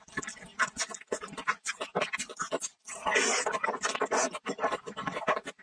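Close-miked mukbang eating sounds: wet chewing and lip smacking in quick, irregular clicks, with a long slurp of sour-and-spicy glass noodles about three and a half seconds in.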